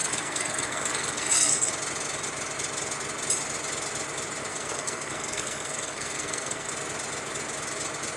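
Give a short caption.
An engine running steadily with a fast, even knocking pulse. It is broken by three brief, sharp, high-pitched sounds.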